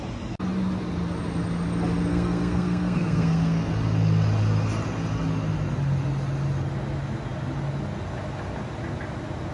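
Street traffic: a heavy vehicle's engine drones past for several seconds, its pitch falling slowly, over a steady wash of road noise.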